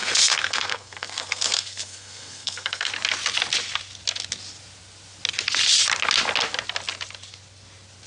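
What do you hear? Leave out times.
Paper pages of old books rustling and flipping in short bursts with brief pauses between them.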